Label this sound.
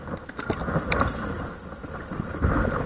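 water splashing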